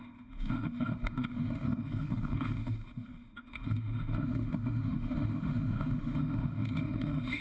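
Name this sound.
iceboat runners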